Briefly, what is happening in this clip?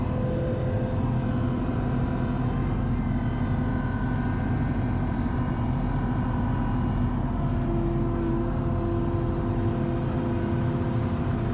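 Skid steer engine running steadily, with a higher whine that comes and goes a few times.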